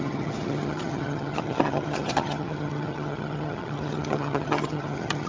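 Trading cards and pack wrappers being handled: short spells of crinkling and card-sliding clicks about one and a half seconds in and again near the end, over a steady low background hum.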